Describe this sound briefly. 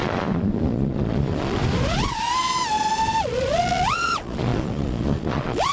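Whine of an FPV quadcopter's four T-Motor F60 Pro II 2700KV brushless motors and props, rising and falling in pitch with the throttle.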